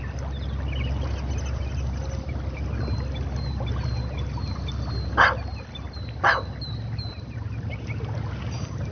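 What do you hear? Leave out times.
A dog barking in scattered bouts of one to several short barks, with longer gaps as it goes on.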